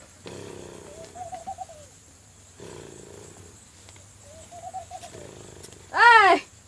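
A man snoring in slow, regular breaths about every two and a half seconds: a low rattling draw followed by a thin wavering whistle. Near the end come two much louder rising-and-falling cries.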